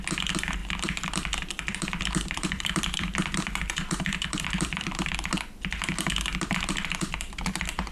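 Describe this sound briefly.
Custom mechanical keyboard being typed on: an LZ-SQ aluminium case and plate with Krytox-lubed Gateron Ink switches on 60 g springs and CRP APL keycaps.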